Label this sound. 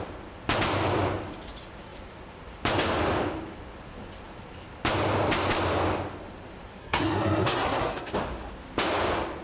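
pistol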